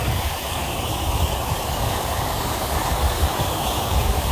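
Steady rush of splashing water from a park fountain's jets, with a low, uneven rumble underneath.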